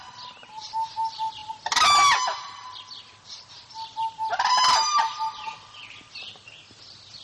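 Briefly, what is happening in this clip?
A man imitating poultry with his voice.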